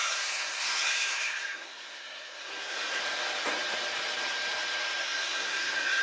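Hecht electric cradle-type firewood circular saw: the spinning blade's steady high whine under the rasp of it cutting through logs. The cutting eases off for about a second midway, leaving the blade running free, then starts again as the next log is pushed into the blade.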